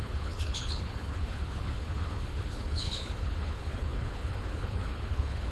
mechanisches laufband für fussgänger auf stadtbrücke, morgens
soundmap nrw
- social ambiences, topographic field recordings